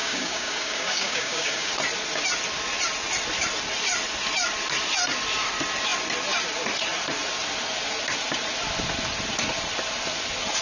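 Large knife cutting and chopping a big pangas catfish on a wooden log chopping block: irregular sharp knocks of the blade striking through into the wood, over a steady background hum with a few brief high calls.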